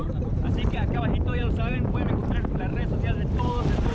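Strong wind buffeting the microphone, a loud steady low rumble, with a person's voice talking through it.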